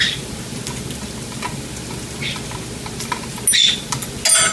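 An African grey parrot climbing about a rope perch on its play stand. Faint ticking runs under it, and two short, sharp sounds come about three and four seconds in.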